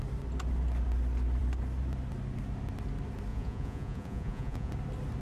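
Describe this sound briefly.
Four-wheel-drive Jeep's engine pulling up a very steep grade, heard from inside the cabin.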